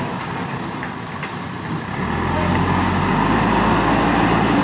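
Diesel engine of a JCB backhoe loader running as the machine drives with a loaded front bucket; the engine note deepens and gets louder about halfway through, then eases just before the end.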